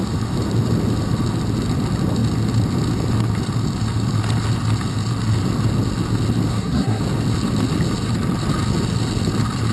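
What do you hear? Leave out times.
Wind rushing over a handlebar-mounted camera's microphone, mixed with a bicycle's tyres rolling on wet pavement, growing steadily louder as the bike picks up speed.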